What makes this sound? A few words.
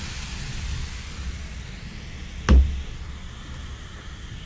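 soda pour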